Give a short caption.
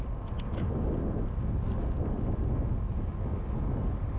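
City street traffic mixed with wind rushing over the microphone of a moving bicycle: a steady, even noise with no single event standing out.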